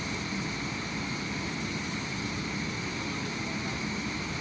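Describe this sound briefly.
A handheld power tool's motor whine: one longer run that rises and holds.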